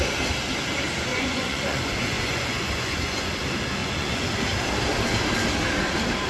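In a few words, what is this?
train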